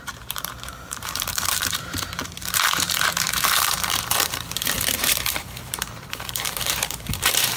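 Clear plastic cellophane sleeve crinkling as it is opened and the sticker kit inside is handled, in irregular crackles that are loudest about two and a half to three and a half seconds in.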